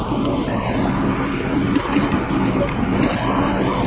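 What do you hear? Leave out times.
The small gas engine of a towable mini backhoe runs steadily, driving the hydraulics while the boom and bucket dig in wet mud and rock.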